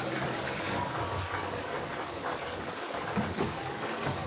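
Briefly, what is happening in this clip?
Wood fire crackling in a traditional wood-burning stove beneath a steaming rice steamer.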